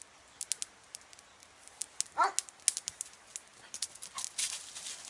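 A dog gives one short, high-pitched bark about two seconds in, over the light crackle and rustle of paws moving through dry fallen leaves.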